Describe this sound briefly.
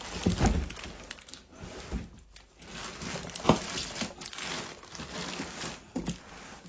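Clear plastic wrapping on a packed inverter crinkling and rustling in irregular bursts as it is handled, with cardboard packing shifting in the box.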